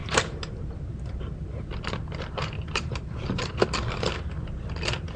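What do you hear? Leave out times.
Paper and small craft supplies handled on a tabletop.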